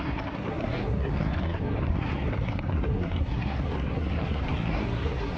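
Heavy wind buffeting on the microphone with the steady rumble of a vehicle moving along a road.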